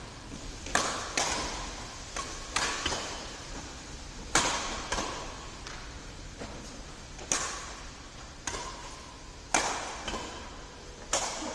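Badminton rackets smacking a shuttlecock back and forth in a rally: about a dozen sharp strikes at irregular intervals, each ringing on in the echo of a large indoor hall.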